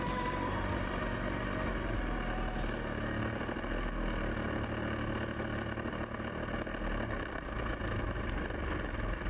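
ZDZ 160 two-stroke petrol engine of a large model aircraft, running steadily and heard close up from a camera on the fuselage, easing slightly in level toward the end.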